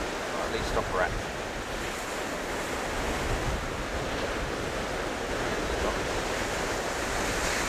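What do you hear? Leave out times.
Sea waves breaking on the beach in a steady wash of surf.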